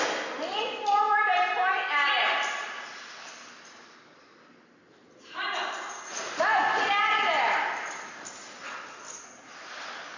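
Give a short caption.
Mostly voices: people talking in a large echoing hall, the words too unclear to make out, with a few noisier, rougher stretches between them.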